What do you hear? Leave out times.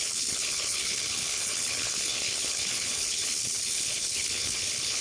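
Short-circuit MIG welding arc using Miller's RMD (Regulated Metal Deposition) process on a 316L stainless steel pipe, running steadily.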